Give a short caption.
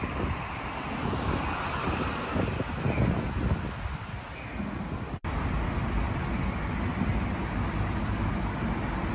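Steady city street traffic noise from road vehicles.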